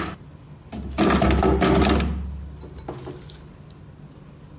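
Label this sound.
pouring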